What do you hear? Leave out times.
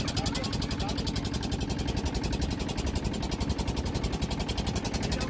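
Motorboat engine running steadily.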